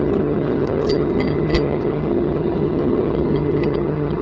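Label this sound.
engine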